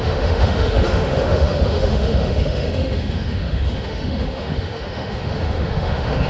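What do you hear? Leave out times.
Freight train cars (autoracks, a tank car and covered hoppers) rolling past close by: a steady rumble of steel wheels on rail with the clickety-clack of wheels over rail joints.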